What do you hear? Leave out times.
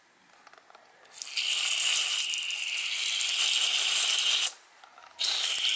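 Garden hose spray nozzle jetting water onto the bare roots of a freshly dug shrub on concrete, washing the soil off.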